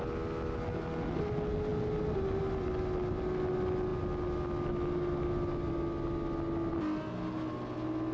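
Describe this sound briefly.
Steady motor drone, a pitched hum whose pitch drifts slowly.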